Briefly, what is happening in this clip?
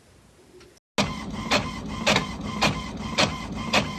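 HP Envy inkjet printer printing a sheet of sticker paper.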